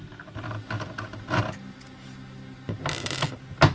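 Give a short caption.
Small screws and plastic and metal laptop parts clicking and tapping as a laptop's underside is taken apart with a screwdriver: a quick irregular run of sharp clicks.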